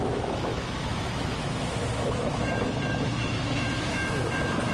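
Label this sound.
train horn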